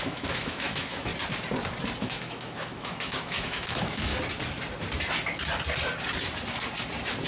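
Samoyed puppies and their mother scuffling on a hardwood floor: many quick claw clicks on the wood, with soft puppy vocalizations mixed in. The loudest flurry comes about five and a half seconds in.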